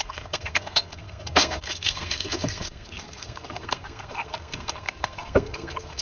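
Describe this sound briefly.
Close-miked chewing of spicy mutton curry: wet mouth clicks and lip smacks, with now and then a louder sharp click.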